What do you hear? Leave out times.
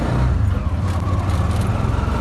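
Riding inside an auto-rickshaw in city traffic, its small engine running, in several short clips cut together.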